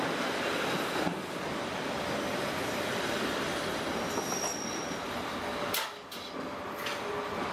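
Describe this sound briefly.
BDZ Class 07 'Ludmilla' diesel locomotive's Kolomna V16 engine running as it hauls the train.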